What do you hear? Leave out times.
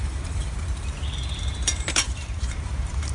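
Scattered clinks and knocks of metal camping cookware and a cup being handled while coffee is made.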